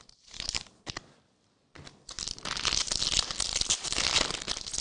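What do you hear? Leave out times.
Foil wrapper of a trading-card pack being torn open and crinkled by hand.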